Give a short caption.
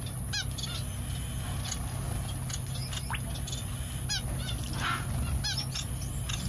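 Small aviary birds, finches and parakeets, calling with short nasal chirps.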